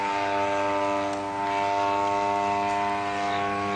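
RCGF 55cc two-stroke petrol engine of a giant-scale RC aerobatic plane running in flight, a steady-pitched buzzing drone that swells and fades slightly as the plane moves through the sky.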